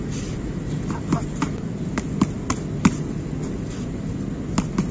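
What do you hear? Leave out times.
Boxing gloves smacking into handheld focus mitts in quick combinations of three to five punches, with short gaps between the runs, over a steady low background hum.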